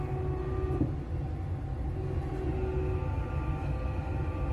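Dubai Metro train running along elevated track, heard from inside the carriage: a steady low rumble with several held whining tones above it, and a single knock about a second in.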